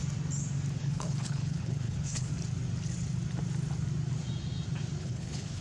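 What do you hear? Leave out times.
A steady low mechanical hum, like a motor running, with a few faint clicks over it.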